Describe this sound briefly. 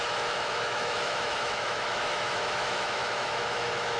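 Cameco two-row whole-stalk sugar cane harvester running as it cuts cane: a loud, steady engine and machinery noise with a constant whine.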